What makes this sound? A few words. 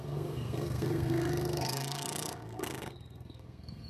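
road traffic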